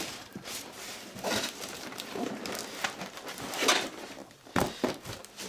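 Cardboard shipping carton and the boxes packed inside it being handled: irregular rustling, scraping and knocking of cardboard as the smaller boxes are pulled out. The louder scrapes come about four and five seconds in.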